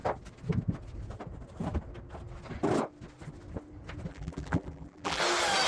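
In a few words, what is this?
power tool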